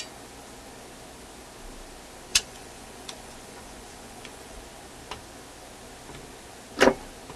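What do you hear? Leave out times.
Scattered sharp metallic clicks as small steel hooking tools and a tension spring tap and slip against a record changer's metal linkage while the spring is being hooked into place. Half a dozen separate clicks.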